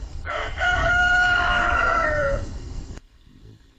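A rooster crowing once: one long call lasting about two seconds that dips slightly at the end, over a low background rumble. The audio cuts off abruptly about three seconds in.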